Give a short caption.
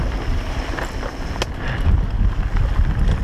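Wind buffeting an action camera's microphone over a steady rumble from a mountain bike riding on a dirt trail, with scattered sharp clicks and rattles from the bike.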